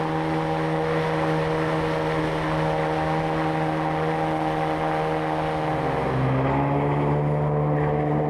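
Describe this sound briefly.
Rushing water of a fast mountain river.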